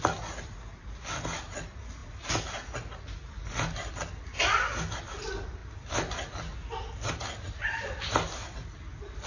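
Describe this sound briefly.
A cleaver chopping pickled mustard-green stems on a wooden cutting board.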